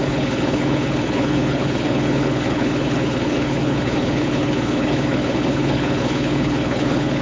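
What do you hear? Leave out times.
Siemens Siwamat 7163 washing machine running with its drum spinning: a loud, steady motor hum with a low tone that pulses at an even rhythm.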